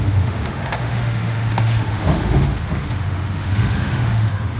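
Pickup truck engine idling with a steady low hum, and a few sharp clicks and knocks from a stunt scooter being pushed along the asphalt.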